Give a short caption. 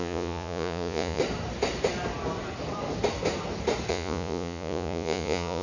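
JR East E261 series Saphir Odoriko electric express train rolling slowly into the station, its wheels clacking over rail joints in a steady run of sharp clicks over a low rumble.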